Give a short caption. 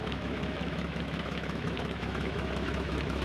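1925 Hispano-Suiza H6C's big straight-six engine running as the car drives off.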